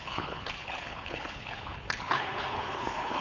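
Hockey skate blades scraping and gliding on rink ice, with scattered knocks of sticks and pucks and one sharper crack about two seconds in.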